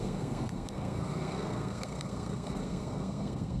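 Wind rushing over the microphone and bicycle tyres rolling on a concrete road while coasting downhill. There are a few short, sharp clicks: two close together about two-thirds of a second in, and two more about two seconds in.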